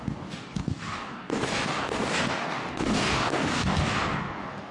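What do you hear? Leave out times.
Aerial fireworks bursting in quick succession.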